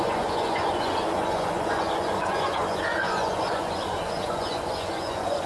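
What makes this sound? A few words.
bird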